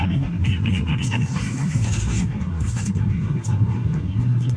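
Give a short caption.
German Shepherd dog panting, over a steady low rumble.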